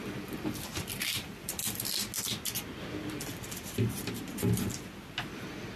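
Light, irregular clicks and rustles of a finished diamond-painting canvas being handled, its plastic-backed surface crackling under the fingers.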